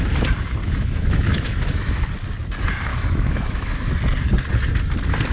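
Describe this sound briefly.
Wind rushing over a handlebar-mounted camera's microphone, with the rumble of a mountain bike's tyres and rattling of the bike over a rocky dirt trail on a fast descent.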